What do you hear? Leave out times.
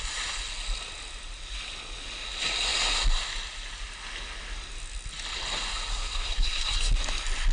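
Wind rumbling on the microphone over small waves washing onto the sand.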